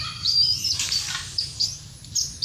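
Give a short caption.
Small birds chirping.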